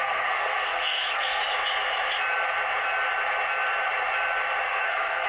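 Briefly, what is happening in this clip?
Sound decoder in an HO scale SD35 model diesel locomotive playing its idling diesel engine through a tiny speaker: a steady hissy drone with faint steady tones, thin and lacking any low end.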